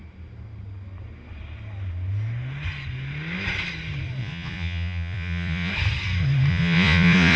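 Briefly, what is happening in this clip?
Mitsubishi Lancer Evolution IX rally car's turbocharged four-cylinder engine approaching under hard driving, its revs rising and falling again and again through throttle lifts and gear changes.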